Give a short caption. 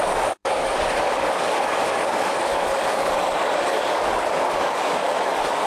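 A passenger train running along the track, heard from on board: a steady rush and rumble of wheels on rails with a clickety-clack.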